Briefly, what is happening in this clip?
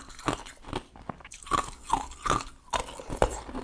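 Crunching and chewing of hard purple ice balls, a rapid run of sharp crunches bite after bite, picked up close by a clip-on microphone.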